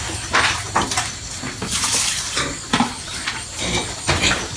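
Irregular knocks and clatter, with a few short low grunts from pigs.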